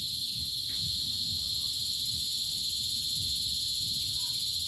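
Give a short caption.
A steady, high-pitched chorus of crickets and cicadas over a low rumble. A bird chirps a few times in short groups of three quick notes.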